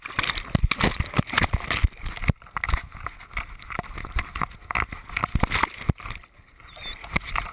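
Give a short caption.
Close-up sound from a camera strapped to an English setter: water splashing and sloshing as the dog moves through lake shallows, with many knocks and rattles against the camera.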